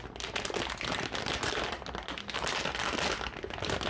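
Anti-static plastic bag crinkling in the hands as the printer's LCD screen is unwrapped from it: a dense, irregular run of crackles.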